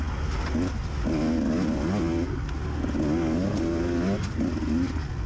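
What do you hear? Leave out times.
Off-road dirt bike engine running hard under racing throttle, its note rising and falling as the rider gets on and off the gas, with a few brief let-offs. Heard close-up from the rider's onboard camera.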